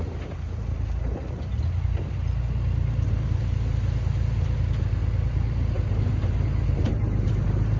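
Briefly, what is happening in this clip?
Heavy diesel earthmoving machinery running loud and steady under load, a deep engine rumble with a few short metallic clanks.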